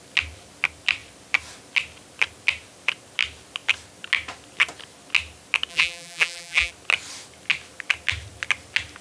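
Typing on a Monsgeek M5 aluminum full-size mechanical keyboard built with Akko V3 Cream Yellow Pro linear switches on a polycarbonate plate, with the tape mod and tall-profile PBT keycaps. Separate keystrokes at about three a second begin about half a second in and stop just before the end, giving the poppy sound this build is meant for.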